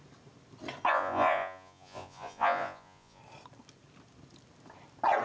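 Young English bulldog puppy barking at a log fire in the fireplace: five short barks, a pair about a second in, one near the middle and another pair near the end.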